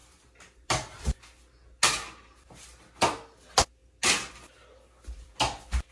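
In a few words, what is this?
ball impacts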